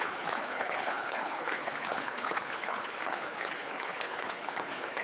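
Audience applauding: a dense spread of hand claps, with some single sharp claps standing out.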